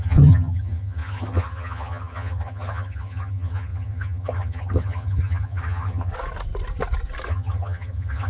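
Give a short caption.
Water poured from a plastic container into a metal cooking pot and swished around as the pot is washed by hand.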